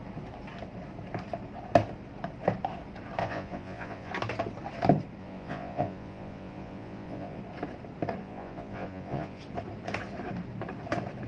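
Irregular plastic clicks, taps and knocks as the black plastic housing of a small desk fan is handled and fitted together, with a couple of louder knocks about one and a half and four and a half seconds in.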